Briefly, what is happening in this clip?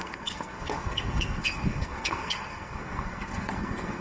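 Tennis rally on a hard court.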